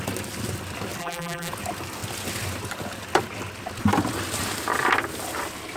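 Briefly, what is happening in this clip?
Live pilchards being shaken out of a cast net into a bucket on a boat deck: a string of sharp rustles, thumps and splashes from the net and the flapping baitfish, over a steady wash of water.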